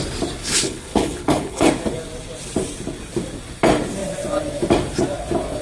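Pipe wrench clicking and knocking against threaded steel pipe and fittings while a joint is being tightened: several sharp, irregular metal knocks, the loudest about three and a half seconds in, some with a brief ring.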